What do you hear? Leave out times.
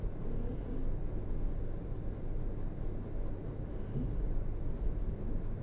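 Graphite pencil shading on drawing paper: the lead scratching steadily across the paper in continuous small strokes.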